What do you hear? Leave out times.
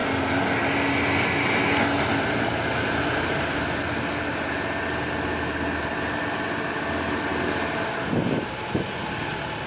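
A CAT 320D hydraulic excavator's six-cylinder diesel engine runs steadily under load as it digs and swings.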